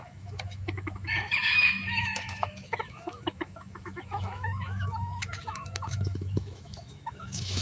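Chickens clucking, with one louder, drawn-out call about one and a half seconds in, over a steady low hum. A short burst of noise comes just before the end.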